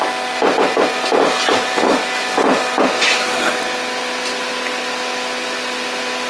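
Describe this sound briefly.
HO-scale Piko 040 (G7 / BR 55) model steam locomotive running with sound.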